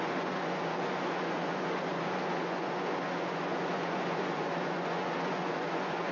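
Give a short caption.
Rebuilt Jenny exhaust fan running steadily: a loud, even rush of air from the blades over a steady low hum from its electric motor.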